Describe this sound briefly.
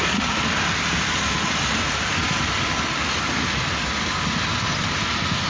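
Märklin V188 HO-scale model diesel locomotive pulling a long train of wagons over sectional track.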